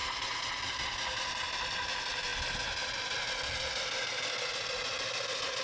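A 3-inch scale Allchin steam traction engine running under steam as it drives forward: a steady, noisy mechanical running sound with irregular low thumps.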